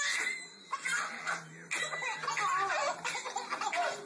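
Two toddlers laughing hysterically in repeated short, high-pitched bursts.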